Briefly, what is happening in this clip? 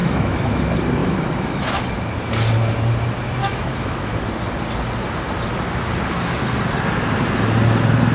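Road traffic noise: a steady rumble of passing cars and motorbikes.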